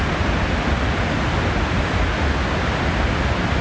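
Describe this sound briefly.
Cumberland Falls rushing steadily, a wide waterfall in high, churning flow on the Cumberland River, growing slightly louder in the first moment.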